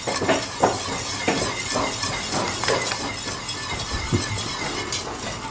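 Wire whisk clicking and scraping rapidly against the sides of a stainless steel pot, stirring corn flour into hot water to make polenta. The clicks come in quick succession over a steady hiss.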